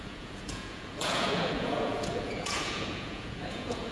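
Badminton rackets striking a shuttlecock during a rally: a loud hit about a second in, then a sharp crack about a second and a half later. Fainter hits sound from other courts.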